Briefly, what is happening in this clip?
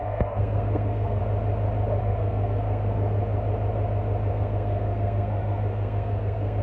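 The 1967 Chevrolet El Camino's 327 small-block V8 idling steadily, heard at the tailpipes through its new original-style dual exhaust as a low, even, pulsing exhaust note.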